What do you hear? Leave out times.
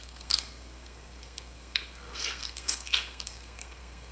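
Boiled blue crab being picked apart by hand and eaten: irregular clusters of small crackles and clicks from the shell being broken and the meat pulled out, with chewing and mouth sounds.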